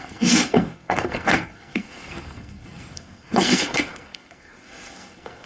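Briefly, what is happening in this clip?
Handling noises while eggs are gathered from a wooden nest box and set into a thin clear plastic egg pack.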